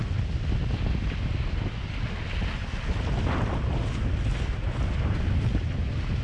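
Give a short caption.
Wind buffeting the microphone of a deck-mounted camera on a Hobie 18 catamaran sailing fast, with water rushing past the hull and bursts of splashing now and then.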